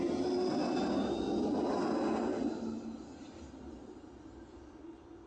Soundscapes > Urban
final tram 4
hervanta, finland